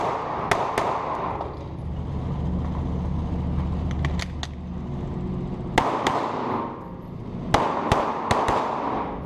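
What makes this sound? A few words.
pistol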